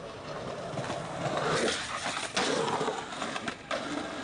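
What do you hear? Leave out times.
Skateboard wheels rolling on concrete.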